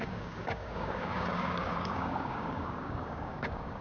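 A car passing on the street, its road noise swelling from about a second in and fading again near the end, with a few sharp clicks over it, the loudest near the start.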